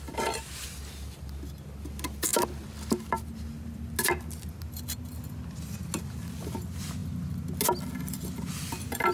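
Knife cutting Chinese yam (nagaimo) into seed pieces on a wooden board: four sharp knocks as the blade chops through and strikes the board, with a few lighter taps between.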